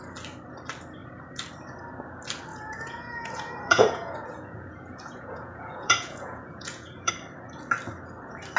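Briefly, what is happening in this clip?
Metal spoon and fork clicking and scraping against ceramic bowls and plates as food is scooped, in scattered sharp clinks.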